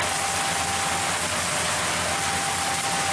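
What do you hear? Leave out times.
Heavy rain pouring steadily.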